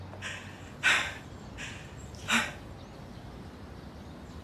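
Three short breathy exhalations from a man, nervous chuckles through a grin, in the first three seconds. The last one carries a little voice.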